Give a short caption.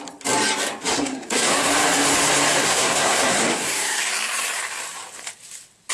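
Reciprocating saw cutting the sheet steel of a steel drum to free the corners of a door: a few short bursts.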